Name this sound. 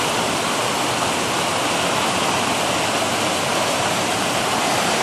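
rain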